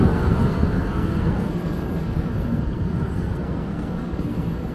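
Low rumble of city traffic, a passing vehicle fading slowly into the distance.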